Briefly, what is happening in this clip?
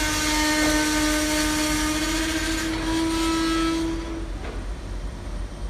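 Container freight train's wagons rolling past with a steady rumble and clatter.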